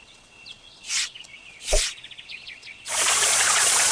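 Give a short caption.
Garden hose spraying water.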